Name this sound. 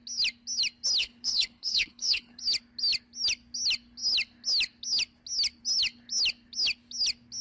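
chick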